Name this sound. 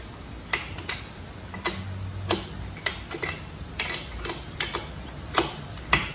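wrench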